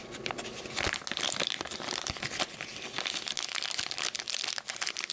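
Thin clear plastic bag crinkling and rustling as it is handled by hand, in a stream of irregular crackles.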